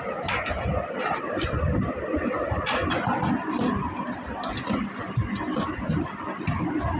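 Cats pawing and scratching at a cardboard box: irregular taps, knocks and scrapes on the cardboard, the sharpest about three and a half seconds in.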